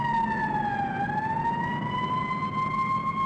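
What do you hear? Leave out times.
Police emergency car's siren wailing, in repeated quick rises and slow falls.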